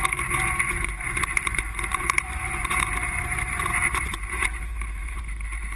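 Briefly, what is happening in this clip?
ATV engine running steadily as the quad rides along a dirt trail, heard close up from the machine itself.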